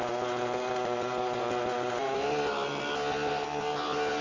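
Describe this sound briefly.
Echo ES-250 Shred 'N' Vac leaf blower-vac's small two-stroke engine running at high throttle in vacuum mode, sucking up leaves. Its speed wavers a few times.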